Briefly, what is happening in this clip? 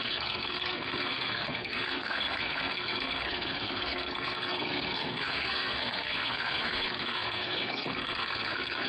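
Pills clattering and rattling continuously as they pour across the feed tray of a tabletop tablet/capsule counting machine, a dense stream of small clicks over the machine's steady hum.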